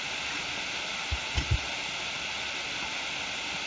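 Steady hiss of microphone background noise, with three faint, short low taps about one and a half seconds in.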